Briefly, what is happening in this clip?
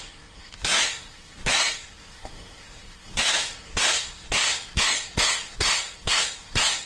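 Modified spark plug (resistor removed, a washer in place of the screen) firing as a plasma spark, driven by a 330 µF capacitor charged to about 220–300 V.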